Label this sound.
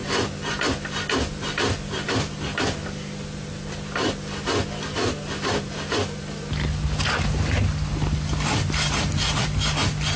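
hide scraping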